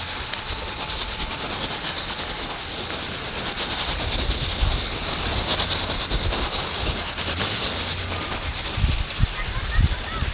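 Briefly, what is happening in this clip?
Steady hiss of a shallow stream running over stones, with irregular low rumbles of wind on the phone's microphone.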